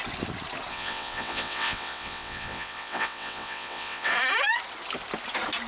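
Wooden summer-house door creaking open on its hinges: one short squeak rising in pitch, about half a second long, a little past the middle. A few light knocks and steps on wooden decking around it.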